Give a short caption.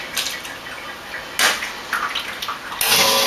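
A few scattered knocks and clicks.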